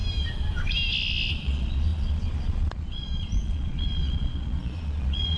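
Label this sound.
bird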